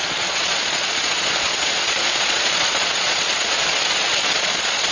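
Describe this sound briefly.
Ground fountain firework spraying sparks with a steady, loud, high hiss.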